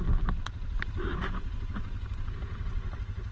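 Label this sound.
quad bike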